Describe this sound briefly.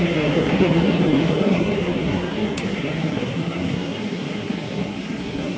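Running noise of a 500 series Shinkansen at speed, heard inside the passenger cabin.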